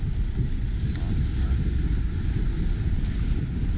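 Wind buffeting the camera microphone of a moving bicycle, a loud, uneven low rumble, with the hum of road traffic mixed in.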